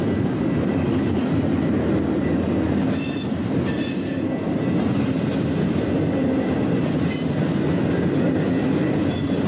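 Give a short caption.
Freight train rolling past with a steady rumble of wheels on rail.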